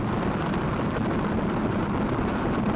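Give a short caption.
Snowmobile running steadily while riding, a loud continuous engine and track noise with a rumble.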